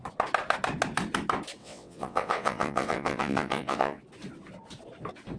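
Hammer striking a steel chisel into brickwork in two quick runs of sharp metallic taps, about eight a second, then a few scattered lighter taps near the end.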